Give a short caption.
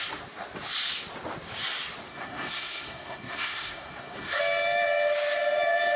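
WP-class steam locomotive WP 7200 working, its exhaust chuffing in an even rhythm.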